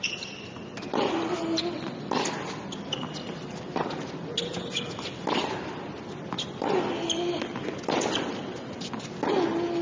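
Tennis rally on a hard court: racket strikes on the ball and ball bounces, one sharp crack roughly every second. Short grunts follow several of the hits, and shoes squeak briefly on the court.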